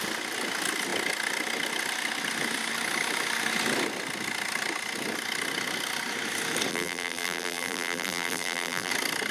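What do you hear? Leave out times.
1939 Allis-Chalmers Model U tractor's four-cylinder engine running steadily under load as it pulls a trailed plough.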